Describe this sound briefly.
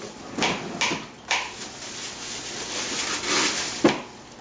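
Kitchen knife chopping on a plastic cutting board: a run of irregular knocks, with some brief clattering of kitchen items.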